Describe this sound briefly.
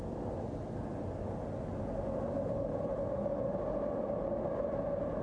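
A car driving, heard from inside the cabin: steady low road and engine noise.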